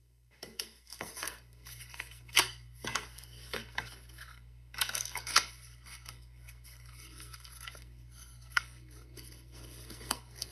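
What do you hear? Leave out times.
Zipper and nylon fabric of a Viktos Upscale 2 sling bag being handled: a zipper pulled and cloth rustling.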